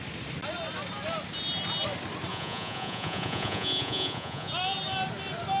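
Busy street traffic noise with scattered voices of a crowd. Short vehicle horn beeps sound about one and a half seconds in and again about three and a half seconds in.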